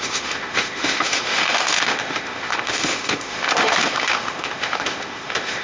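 Dryer vent cleaning brush on flexible rods being pushed up and down inside a flexible foil dryer vent duct: irregular crinkling and scraping of the duct wall with scattered clicks, as the bristles scrub loose built-up lint.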